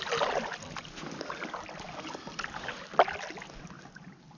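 Kayak paddle strokes splashing, with water dripping off the blades, fading away as the kayak glides; a single sharp knock about three seconds in.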